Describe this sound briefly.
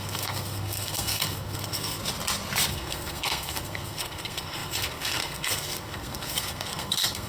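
Folded paper rustling and crinkling in the hands as an origami model is pinched, creased and shaped, with many irregular sharp crackles of the paper.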